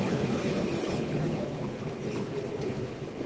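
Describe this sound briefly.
Rumbling, rattling noise of people climbing an aircraft's interior staircase: footsteps on the stairs mixed with camera handling noise, uneven and continuous.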